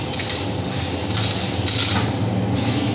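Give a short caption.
Dry grains and red lentils being scooped and poured, rattling and clinking against a steel plate and a small cup in scattered short bursts, over a steady low hum.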